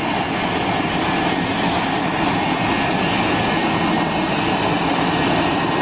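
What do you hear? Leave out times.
McDonnell Douglas MD-80-series airliner taxiing, its two tail-mounted JT8D jet engines running at low thrust with a steady roar.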